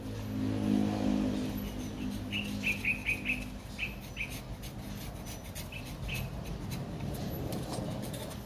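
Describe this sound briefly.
Kitchen knife cutting and scraping the fibrous husk of a sprouted coconut, with many small clicks and scratches.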